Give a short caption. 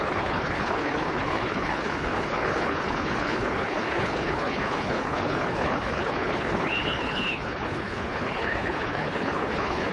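Sea surf washing onto a beach: a steady, continuous rush of breaking waves. A few faint, short high chirps come through it now and then.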